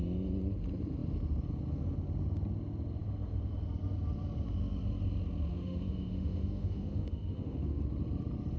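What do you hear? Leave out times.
Honda NC700's 670 cc parallel-twin engine running at low speed, its pitch rising and falling with the throttle over a steady low rumble.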